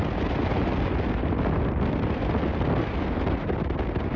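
Loud, steady wind buffeting the microphone on an open boat.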